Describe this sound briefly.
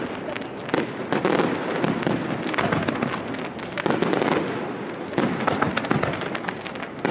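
Aerial firework shells bursting in a dense, continuous barrage: rapid, overlapping bangs and pops with no let-up.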